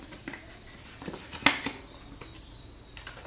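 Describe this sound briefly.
Hands handling a plastic phone case and its plastic packaging tray: scattered light clicks and rustles.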